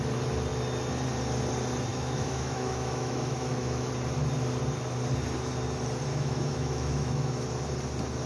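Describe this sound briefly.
Outboard motor running steadily at cruising speed, pushing an aluminium boat heavily loaded with fish, with a steady rush of water and wind over it.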